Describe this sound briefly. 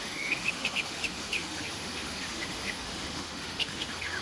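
Birds calling in quick runs of short, rapid calls, in repeated bouts, over the continuous rush of a waterfall.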